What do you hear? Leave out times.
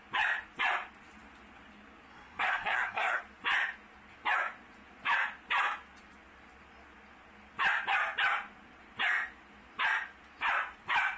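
Dog barking repeatedly in quick runs of one to three sharp barks, with short pauses between runs.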